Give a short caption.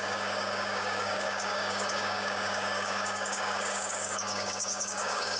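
Bench drill press running with a 5.7 mm drill bit cutting through a metal block, a steady motor hum under the cutting noise.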